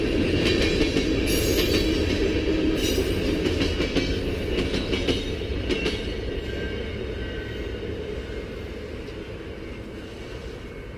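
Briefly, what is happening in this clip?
Freight train of covered hopper cars rolling past.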